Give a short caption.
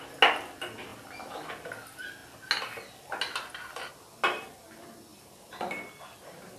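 A spoon clinking and scraping against a cooking pot as custard paste is stirred into hot milk.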